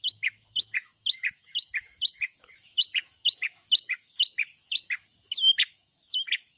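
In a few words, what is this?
shrike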